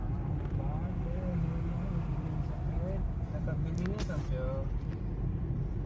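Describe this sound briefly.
Steady low rumble of a car's road and engine noise heard from inside the cabin while driving.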